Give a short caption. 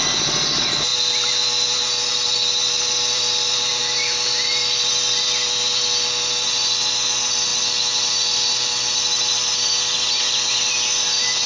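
Steady chorus of insects shrilling.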